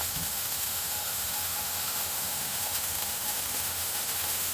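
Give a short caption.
Pickup truck engine running steadily at idle.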